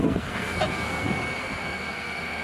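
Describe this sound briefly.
Snowplow truck engines running as the trucks pass on a snowy street, with wind gusting across the microphone at times.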